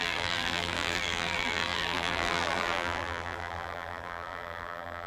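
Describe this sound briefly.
Fast electric passenger train passing on a high-speed line.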